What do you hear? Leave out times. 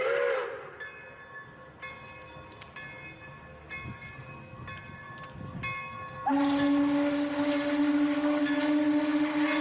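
Pere Marquette 1225's chime steam whistle blowing the grade-crossing signal: two long blasts, a short one and a long one, each sagging in pitch as it closes.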